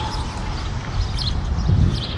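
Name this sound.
wind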